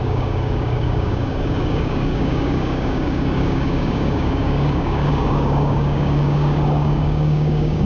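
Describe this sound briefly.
Motorcycle engine running in fourth gear on a downhill with the throttle eased off, engine braking.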